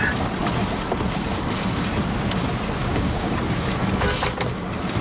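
Steady rush of wind and rain on a moving vehicle, with tyre noise on the wet road.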